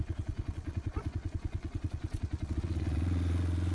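Vehicle engine running at low speed with an even, rapid pulsing, getting louder and heavier about three seconds in.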